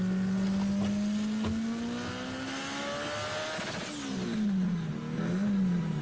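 Car engine accelerating hard, its pitch climbing steadily for about four seconds, then dropping, rising once more and falling again.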